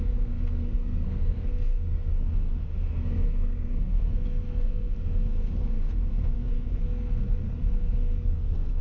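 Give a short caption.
Volvo EC220 excavator's diesel engine and hydraulics running steadily under work, heard from inside the cab: a constant low rumble with a steady whine over it.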